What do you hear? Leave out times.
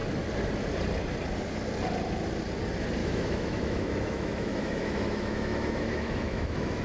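Go-kart engine running hard, heard from the driver's seat, its note rising and falling slightly through the corners, with other karts close ahead.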